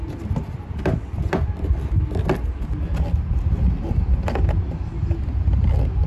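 Hand screwdriver working a screw into a plastic dashboard mount, with about four sharp clicks and knocks of metal and plastic over a low steady rumble.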